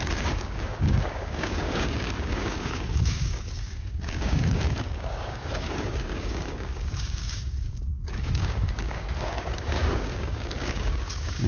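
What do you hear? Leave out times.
Granular fertilizer being flung by hand around the base of a fruit tree, the granules landing on leaves and soil as a dense spray of small ticks and rustles, with a few dull thumps of steps or handling among the undergrowth.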